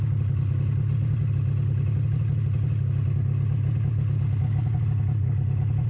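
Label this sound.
snowmobile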